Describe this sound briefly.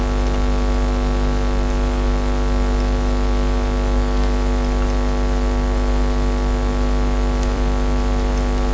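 Steady electrical mains hum with a buzzy stack of overtones, picked up through the recording microphone.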